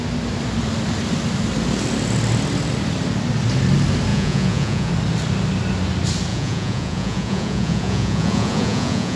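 Road traffic: cars, a pickup and motorcycles passing close by on a multi-lane city road, a steady rumble of engines and tyres.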